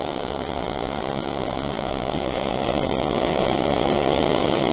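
Ocean swell surging and breaking over a sandstone rock ledge, a steady wash of surf that grows louder about three seconds in as a wave breaks white across the rocks.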